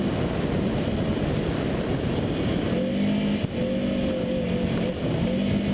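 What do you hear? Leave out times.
Rally car engine at full throttle on a loose gravel stage.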